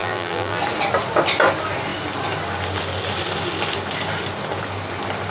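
Fish curry gravy simmering with a light sizzle in a steel wok. A few sharp ticks and crackles come about one and a half seconds in.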